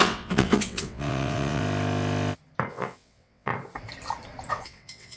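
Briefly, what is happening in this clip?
Clicks and knocks as a capsule coffee machine's lever is shut and a mug is handled.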